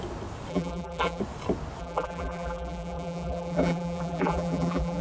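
Light, scattered knocks and taps of a small wooden scoop against earthenware clay dishes as dry amaranth seed is scooped out, with a few sharper knocks in the second half.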